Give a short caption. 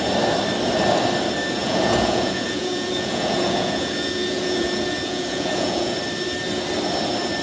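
Hoover Encore Quick Broom stick vacuum running on high speed.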